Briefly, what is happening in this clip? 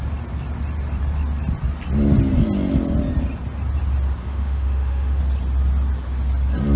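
American alligator bellowing.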